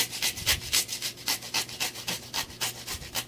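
Cucumber being grated on a handheld metal grater: quick, even rasping strokes, about five a second.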